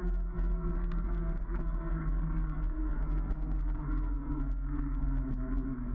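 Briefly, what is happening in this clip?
Heavy wind rumble on a bike-mounted camera's microphone with road noise from a bicycle's knobbly tyre rolling on tarmac.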